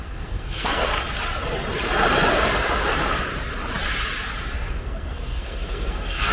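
Small sea waves breaking and washing up the shore: one wash about half a second in, and a louder one near the end. A steady low rumble runs underneath.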